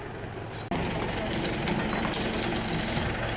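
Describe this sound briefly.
Tractor engine running steadily at road-repair works, with scattered knocks and clatter from the work going on around it.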